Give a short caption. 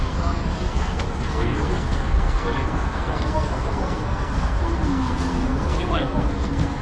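Outdoor market ambience: faint voices of people talking at a distance over a steady low rumble, with a few light clicks scattered through.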